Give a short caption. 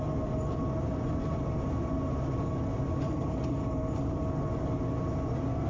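Cat D8K bulldozer's diesel engine running hard under load with a steady whine over the rumble. The pitch dips briefly a few times as the engine is pulled down while the blade pushes snow.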